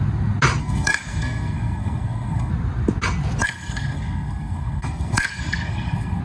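Axe Avenge Pro youth baseball bat hitting pitched balls three times, each contact a sharp ping with a brief ring. The hits come about a half, three and five seconds in, with fainter knocks just before the first two.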